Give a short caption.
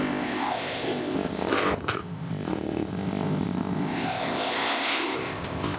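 Several motocross bikes racing, their engines revving up and down as they accelerate, shift and pass, the pitch of the overlapping engines rising and falling.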